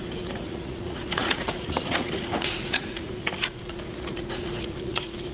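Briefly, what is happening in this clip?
Foam board pieces being handled and pressed together on a wooden workbench: irregular light taps, clicks and creaks, over a steady hum.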